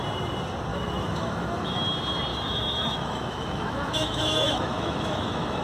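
Busy street ambience: a steady wash of traffic noise and background chatter, with short high vehicle-horn toots, the clearest about four seconds in.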